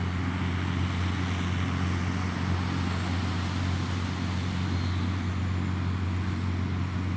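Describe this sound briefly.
Engine of a water well drilling rig running steadily at low speed.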